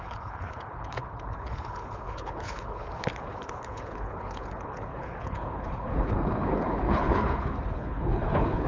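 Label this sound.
ambient noise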